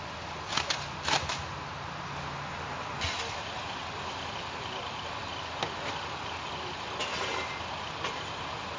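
Vehicle engine idling steadily, a low hum, with a few sharp clicks and knocks about a half, one and three seconds in.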